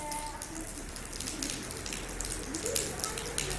A constant rain is falling on La Rochelle this morning. Water is falling from gutters.
La Rochelle, France, May 2018